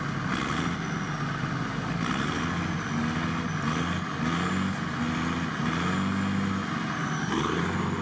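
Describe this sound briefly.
Heavy off-road truck engines running under load as a GAZ-63 pulls by cable on a stuck Unimog.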